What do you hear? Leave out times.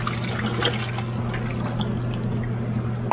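Water pouring out of a welded steel oil pan into a plastic drain pan as the pan is emptied after an overnight leak test.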